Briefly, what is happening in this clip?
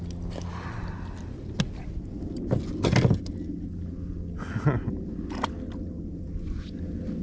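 Scattered knocks and bumps on a plastic fishing kayak while a hooked fish is brought alongside and a dog moves about on the deck, over a steady low hum.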